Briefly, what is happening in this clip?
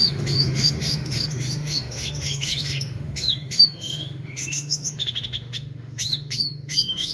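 A caged meranti, a green leafbird, singing at full volume.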